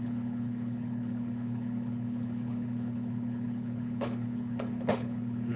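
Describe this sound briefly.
GE over-the-range microwave oven running at power level 5, a steady electrical hum.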